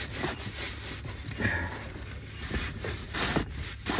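Foam pipe lagging being handled and pushed onto pipework, with irregular rustling and scraping strokes.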